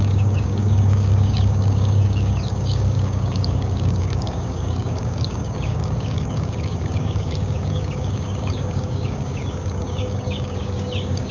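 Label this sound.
chick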